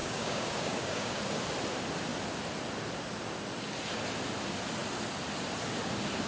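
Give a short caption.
Caribbean surf breaking on a rocky shore, a steady rushing wash of waves.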